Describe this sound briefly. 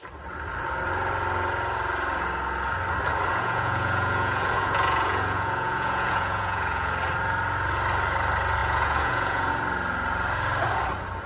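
Screw-drive garage door opener running with a steady hum as the trolley travels along the rail.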